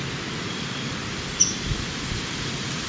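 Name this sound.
animal chirps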